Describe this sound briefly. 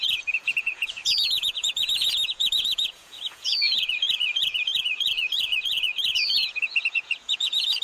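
Caged songbirds in an aviary chirping.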